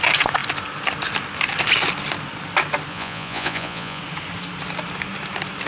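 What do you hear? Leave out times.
A cardboard model-railway box being opened and its clear plastic tray slid out and handled.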